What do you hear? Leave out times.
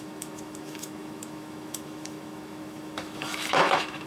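Light clicks and taps of small screws, screwdriver and gripper parts being handled.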